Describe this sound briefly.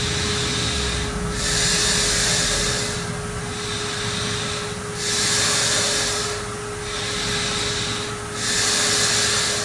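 Slow, controlled yogic breathing through the nose during a pranayama exercise.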